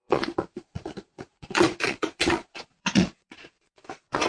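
A cardboard box being opened by hand: the flaps are pulled back, and the cardboard scrapes and rustles in a run of short, irregular crackles and clicks.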